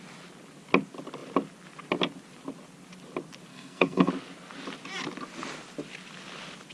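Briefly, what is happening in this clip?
Scattered sharp knocks and taps of handling on a plastic sit-on-top kayak while small Japanese anchovies are taken off a sabiki rig with gloved hands, over a steady low wash of water.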